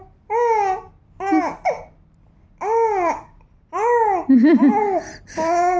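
Young baby cooing and babbling: about six short, high-pitched vocal sounds in a row, each rising and falling in pitch, with brief pauses between them.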